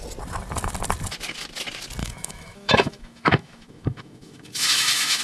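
Chopsticks scraping and stirring through shaggy flour dough in a ceramic dish, a light scratchy sound. About halfway through come two sharp knocks half a second apart as the ceramic lid is set on the dish, and near the end a brief swish as flour is rubbed over a wooden cutting board.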